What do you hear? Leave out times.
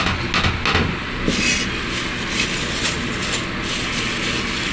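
A hammer driving wire nails into a wooden batten, with sharp metal-on-metal strikes coming in quick runs.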